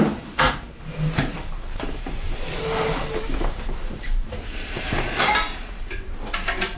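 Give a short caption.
Household handling sounds: dishes and cutlery clinking.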